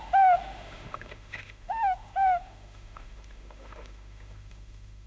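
A morepork (ruru), New Zealand's small brown owl, calls its two-note 'more-pork' twice, the calls about two seconds apart, each note dropping in pitch. Faint scattered clicks lie underneath.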